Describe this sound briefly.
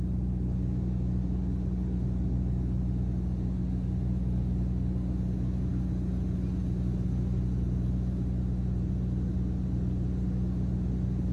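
Turboprop airliner's propeller and engine droning steadily, heard inside the passenger cabin in flight. The drone is a strong low hum of several stacked tones with a rushing noise above it.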